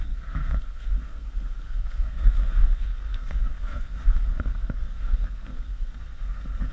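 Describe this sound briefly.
Mountain bike riding down a bumpy, leaf-covered dirt trail, heard from a bike-mounted action camera. The microphone picks up a steady low rumble of wind and trail vibration, uneven knocks and rattles as the bike rolls over roots and stones, and a thin steady higher hum.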